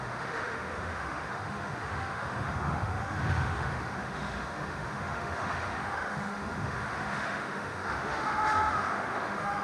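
Ice hockey rink ambience during play: a steady rumbling noise with a low hum, and a few faint distant knocks from the play at the far end of the ice.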